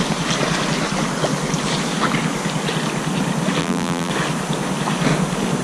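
Steady wind on the microphone and through dry reeds, with faint water sloshing from a black labrador swimming across the pond, and light scattered ticks of reed stems.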